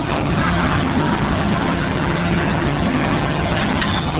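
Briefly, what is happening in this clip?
Steady hum and rush of production-line machinery on a circuit-board assembly floor, with a low hum that swells and fades.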